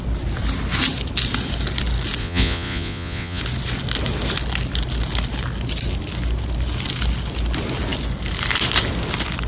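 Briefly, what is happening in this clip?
Fishbowl slime (green slime packed with small clear beads) being squeezed, stretched and kneaded by hand: a continuous dense crackling and crunching of the beads, with sharper louder pops here and there.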